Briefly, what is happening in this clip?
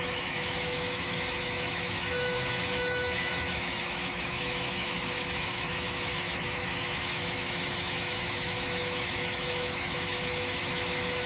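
PrintNC CNC router's spindle running at 30,000 RPM with a steady whine as a 1/4-inch two-flute down-cut end mill cuts wood at 3000 mm/min and 3 mm depth of cut. The spindle is running faster than the intended 17,000 RPM. The dust extraction vacuum runs steadily underneath.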